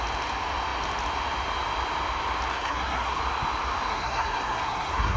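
Antonov An-225 Mriya's six turbofan jet engines running steadily as the aircraft taxis on the runway before take-off. It is an even jet noise with a thin, high, steady whine over it.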